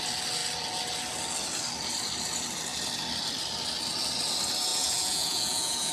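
Corn puff twist snack extruder running under load while extruding, a steady mechanical drone with several constant hums and a high whine that dips slightly in pitch midway and comes back up.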